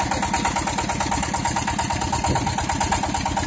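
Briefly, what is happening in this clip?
Walking tractor's single-cylinder diesel engine idling steadily, with an even, rapid chugging beat.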